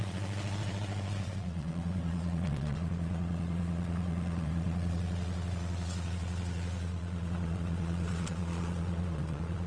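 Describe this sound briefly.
Chevy pickup engine running loud through open headers while driving, heard from inside the cab. The exhaust note rises and falls several times as the throttle changes.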